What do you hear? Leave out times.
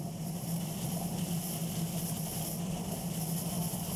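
Car driving along a gravel road at speed.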